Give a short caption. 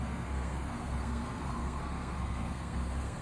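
Diesel railcar engine idling steadily while the car stands at the platform waiting to depart.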